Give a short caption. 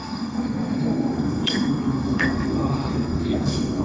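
Ceramic soup spoon clinking against a porcelain soup bowl: three sharp, briefly ringing clinks, over a steady murmur of voices.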